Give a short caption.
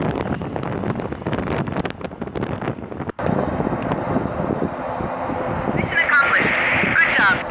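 A large military transport helicopter's turbine engines and rotor running.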